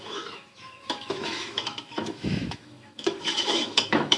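A spoon stirring and scraping thick meat curry around a karahi, in irregular strokes with a few knocks against the pan.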